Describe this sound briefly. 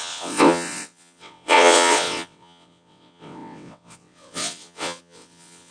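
Handheld angle grinder with a sanding disc running against wood, its motor whine dipping in pitch as it is pressed in.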